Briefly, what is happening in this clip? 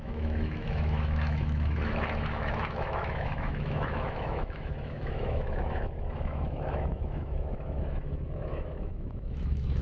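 Lisunov Li-2's two nine-cylinder radial engines at full takeoff power, a steady deep propeller drone as the airliner rolls, lifts off and climbs away.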